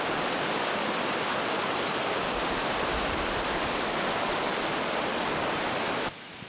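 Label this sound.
river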